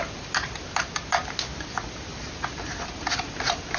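Light, irregular clicks of a small Pozidriv screwdriver working in the screws that hold a traffic light's plastic lens, as the screws are undone; about a dozen small ticks.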